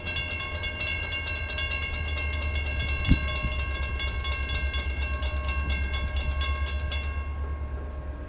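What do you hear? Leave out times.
Railroad grade-crossing warning bell ringing in fast, even strokes.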